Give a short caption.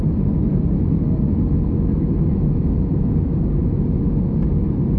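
Steady cabin noise of an Airbus A320 heard from a window seat during the landing.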